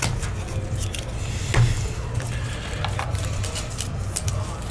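Trading cards being handled: flipped through in a stack and slid into a clear plastic sleeve. Light rustling and scattered clicks, with one sharp click nearly two seconds in.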